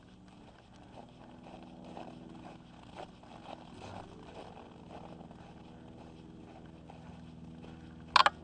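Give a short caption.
Footsteps in microspikes crunching on packed snow, with trekking-pole taps, over a steady drone of distant snowmobile engines.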